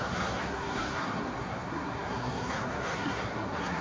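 Harsh bird calls, short caws repeated several times over steady outdoor background noise.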